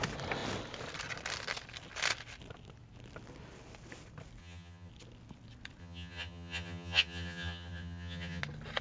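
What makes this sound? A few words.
food packaging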